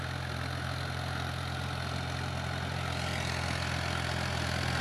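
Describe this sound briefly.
New Holland Ghazi tractor's diesel engine running at a steady speed under load while it drives a rotary tiller through the soil. It grows louder as the tractor comes close.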